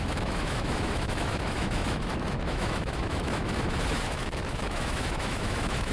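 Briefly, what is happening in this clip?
Moving express train's running noise: a steady rush of wheels on rails with many small rapid clicks and rattles.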